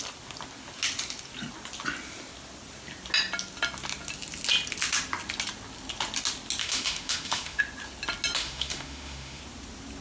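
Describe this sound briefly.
Cooked snow crab legs being snapped and cracked open by hand.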